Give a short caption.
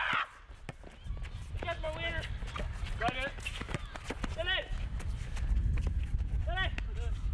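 Basketball players' short wordless shouts and laughter, with a basketball dribbled on an asphalt court in scattered knocks. Wind rumbles on the microphone throughout.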